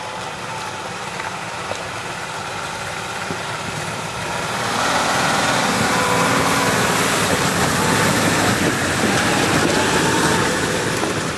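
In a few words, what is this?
SUV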